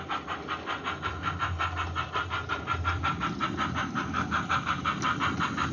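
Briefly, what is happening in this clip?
DCC sound decoder in a Bachmann OO-gauge model of an NER G5 0-4-4T steam tank locomotive, playing steam exhaust chuffs through the model's small onboard speaker as it runs. The chuffs keep an even rhythm, getting louder and softer in stretches.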